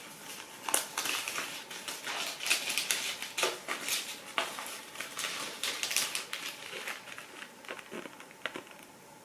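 Tissue paper rustling and crinkling as it is unfolded by hand, in irregular crackles that die down near the end.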